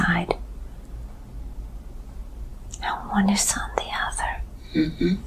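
A woman speaking in a soft whisper: a short phrase at the start, another from about three seconds in, and a brief murmur near five seconds, with quiet pauses between.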